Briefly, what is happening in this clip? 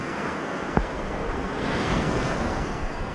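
Surf washing on the shore.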